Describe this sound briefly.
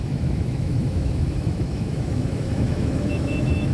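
Bus engine heard from inside the cabin.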